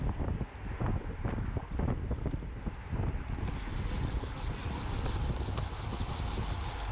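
Wind buffeting the microphone of a camera on a road bike riding at speed in a group, a constant low rumble with gusts, with brief snatches of riders' voices.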